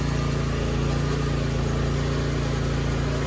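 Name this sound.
motor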